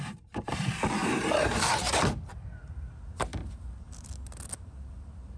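A plastic storage bin dragged along a wooden shelf: a scrape lasting about two seconds, after a couple of short knocks. A sharp tap follows about three seconds in, then a few light rustles.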